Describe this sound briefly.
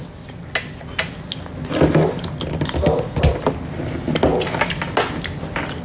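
Close-up eating sounds: scattered mouth clicks and smacks with light knocks against the plate and table, and a few short voice sounds in between.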